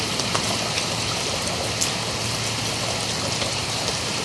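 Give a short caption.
Steady rain falling.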